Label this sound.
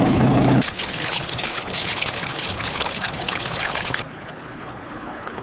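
engine, water spray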